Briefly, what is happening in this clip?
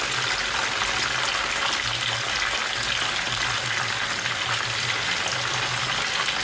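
Croaker fish pieces frying in a pan of oil: a steady bubbling sizzle. The cook puts the vigorous bubbling down to ice still on the thawed fish.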